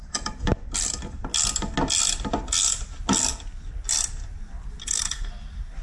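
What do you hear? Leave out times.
A nut being done up on a bolt with a spanner.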